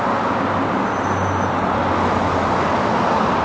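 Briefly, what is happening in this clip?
Street traffic: a steady hum of cars and other vehicles driving by on the road, swelling gently as vehicles pass.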